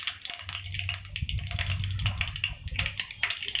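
Cumin and mustard seeds sizzling and crackling in hot oil, a dense run of small pops as they splutter during tempering (tadka).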